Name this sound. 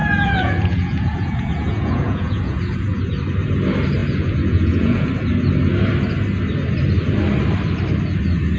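rooster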